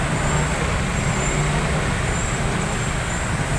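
Steady low rumble of a vehicle engine running, under a constant wash of background noise.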